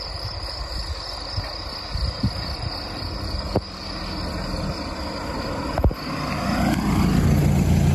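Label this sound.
car exhaust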